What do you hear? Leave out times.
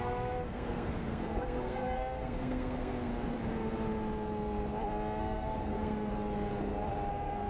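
BMW S1000RR's inline-four engine heard from the rider's seat at cruising speed.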